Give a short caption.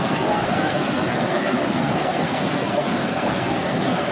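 River water rushing steadily.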